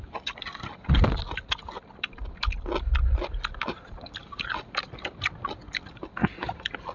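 Close-up chewing and biting of crunchy sour fruit: a run of irregular crunching clicks, with a dull thump about half a second in and another around two and a half seconds in.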